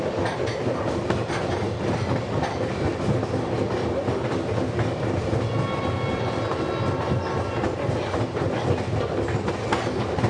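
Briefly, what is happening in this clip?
Cuyahoga Valley Scenic Railroad passenger train rolling along, heard from aboard the car: a steady rumble with wheels clicking over the rail joints.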